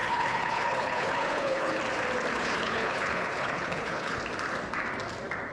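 Audience applauding, the clapping easing off near the end.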